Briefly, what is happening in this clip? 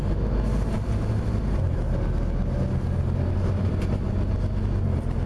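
Scania OmniCity bus's diesel engine and drivetrain heard from inside the saloon, a steady low rumble while the bus is under way.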